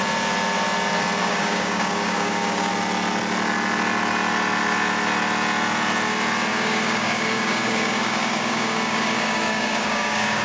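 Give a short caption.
Sport motorcycle engine running steadily under way, heard from the rider's seat, its pitch drifting gently up and down with the throttle through the bends. Wind rushes over the fairing throughout.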